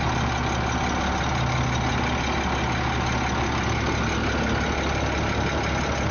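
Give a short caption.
2001 International 4700 truck's engine idling steadily.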